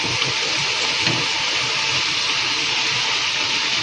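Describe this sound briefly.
Fry jack dough frying in hot oil in a skillet.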